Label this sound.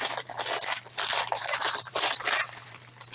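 card pack wrapper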